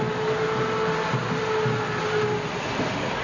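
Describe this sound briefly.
Fire trucks driving slowly past with their engines running, amid crowd noise.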